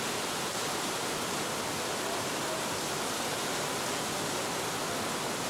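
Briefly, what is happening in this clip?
Torrential storm rain pouring down steadily onto an asphalt road: a loud, even, unbroken hiss of falling water.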